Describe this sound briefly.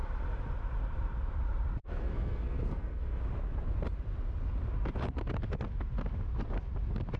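Car on the move: a steady low rumble of road and engine noise, with wind buffeting the microphone.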